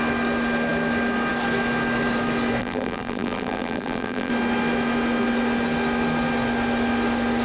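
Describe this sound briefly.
Brother TC-S2DN-0 CNC drill-tap center finishing a tool change.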